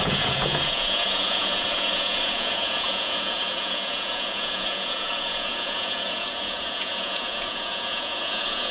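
Bathtub faucet running steadily, its stream splashing into the tub and into the open filler of a pump-action water gun being filled under it.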